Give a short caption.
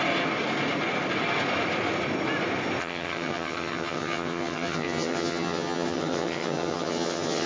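Industrial tomato washing machine running: a steady mechanical rumble with some clatter as cherry tomatoes are tipped into the elevator hopper.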